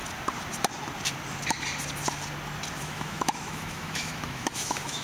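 Tennis rally on a hard court: sharp pops of the ball being struck by racquets and bouncing off the court, every second or so, over a steady low hum.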